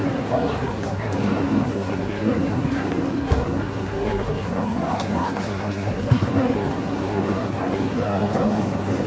Strada Michael Weiss, Brașov, Romania - 2020 Christmas in Brasov, Transylvania, Crowded Main Street
A crowded main street on Christmas. In the distance a church bell rings for the hour. Recorded with Superlux S502 Stereo ORTF mic and a Zoom F8 recorder.